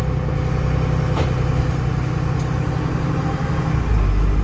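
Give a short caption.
Dennis Trident double-decker bus engine pulling along the road, heard from the upper deck.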